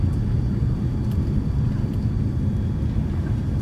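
Cabin noise of a Boeing 787-9 Dreamliner rolling down the runway after touchdown: a steady low rumble.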